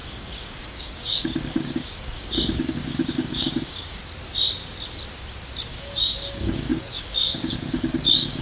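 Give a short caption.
Crickets trilling steadily.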